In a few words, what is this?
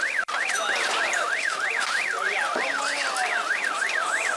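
siren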